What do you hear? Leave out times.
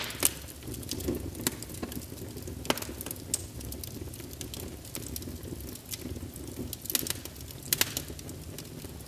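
Fireplace fire crackling, with irregular sharp pops over a low, steady rumble of flames.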